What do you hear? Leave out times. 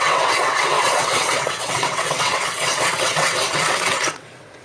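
Caran d'Ache Luminance coloured pencil being sharpened: a few clicks of handling.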